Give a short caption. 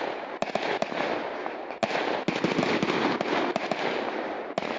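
Fireworks display: aerial shells bursting in a rapid, unbroken string of bangs over a dense wash of noise.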